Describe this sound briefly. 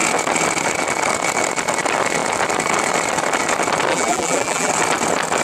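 Fox V4 ultralight aircraft's engine and propeller running steadily in cruise flight, a constant drone mixed with wind rush, with a thin steady whine above it.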